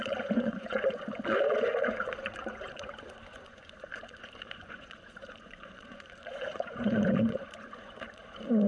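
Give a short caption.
Water sloshing and gurgling just below the surface.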